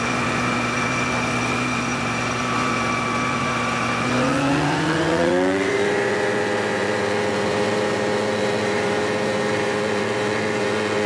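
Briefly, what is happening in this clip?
Rans Coyote ultralight's engine and propeller heard from inside the cockpit: running steadily at low power.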